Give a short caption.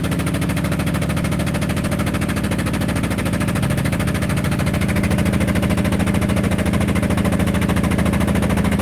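Air pump of a 20-ton air-over-hydraulic bottle jack running with a rapid, steady chatter as it drives the ram down to press a steel truss plate into the wood.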